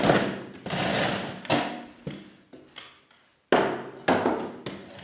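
Wooden chair being rocked and pushed on a concrete floor, its legs knocking down about eight or nine times at uneven intervals. The newly screwed joints hold, with no wobble left.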